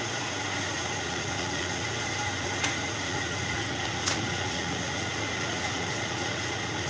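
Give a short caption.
Steady machine hum of a small running motor.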